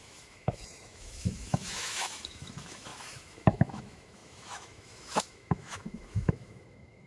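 Footsteps through tall dry grass, the blades rustling as they brush past, with irregular sharp crunches and knocks from the steps.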